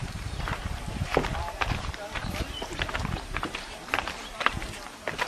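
People's voices in the background with scattered short clicks and taps over a low rumble.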